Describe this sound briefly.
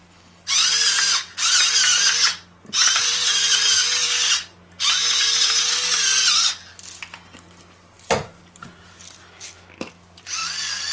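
Battery-powered electric salt and pepper mills grinding over meat.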